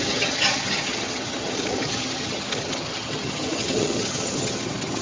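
Steady sizzle of sliced pork chops frying on a Blackstone flat-top griddle, with a metal spatula clicking once against the griddle near the start.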